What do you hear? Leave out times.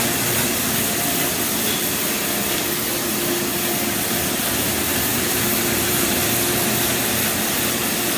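Rotary carpet-cleaning extractor running steadily over carpet: its motor spinning the cleaning head gives a steady hum with a held tone, over an even rush of vacuum suction.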